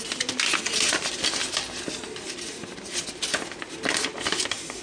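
A folded paper instruction sheet being unfolded and handled, crinkling and rustling in irregular crackles.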